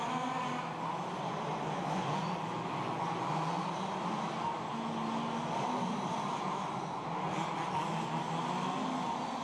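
Several 1/5-scale HPI Baja RC cars racing together, their small two-stroke petrol engines buzzing at shifting revs and overlapping into one continuous din.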